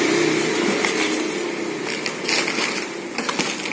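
Paper manual and warranty card being handled, rustling, with a few light clicks and taps on the wooden table. A faint low hum fades out over the first couple of seconds.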